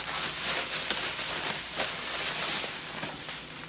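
Plastic wrapping and card packaging rustling and crinkling as it is handled, a hiss of fine crackles with small clicks that fades toward the end.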